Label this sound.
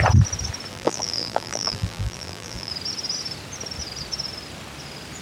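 chirping animal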